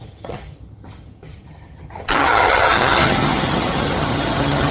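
A 2002 Nissan Almera's 1.6 twin-cam four-cylinder petrol engine starting about two seconds in, a short loud burst that settles into a steady idle, after a few faint clicks. The engine has a misfire from a faulty ignition coil.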